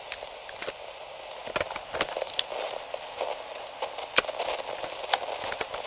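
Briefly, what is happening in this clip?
Static from a vintage FM/AM cassette-corder radio as its tuning knob is turned, scanning between stations: a steady hiss with frequent sharp crackles and clicks.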